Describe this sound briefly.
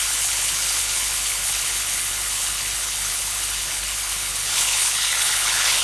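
Hot oil sizzling steadily as masala-coated kingfish (surmai) steaks are laid into the pan one by one.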